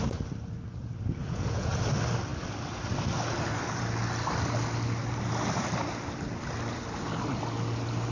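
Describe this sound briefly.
Wind buffeting the microphone and water rushing along a sailboat's bow, with a steady low hum underneath.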